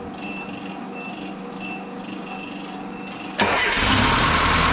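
Nissan KA24E four-cylinder engine firing up and running steadily after sitting a long time. It catches suddenly about three and a half seconds in, after a quiet stretch.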